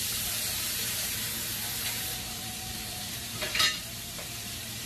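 Chicken feet frying in sautéed spice paste in a pot on a gas burner: a steady sizzle that eases a little about two seconds in. About three and a half seconds in comes one short metallic clink.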